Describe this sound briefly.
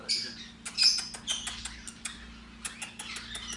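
Lorikeet chirping and chattering in quick, short high calls with sharp clicks, over a steady low hum.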